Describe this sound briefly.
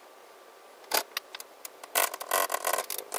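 Small sponge dabbing and rubbing white paint onto a painted board.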